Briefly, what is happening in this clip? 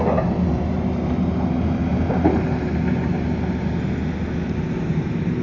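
Heavy diesel machinery running steadily, a low engine hum.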